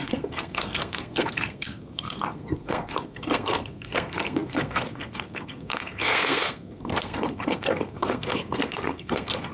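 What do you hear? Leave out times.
Close-miked biting and chewing of spicy-sauced seafood such as octopus tentacle: a constant run of wet smacks and small crunchy clicks.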